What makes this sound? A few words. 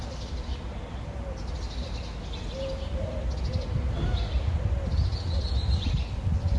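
birds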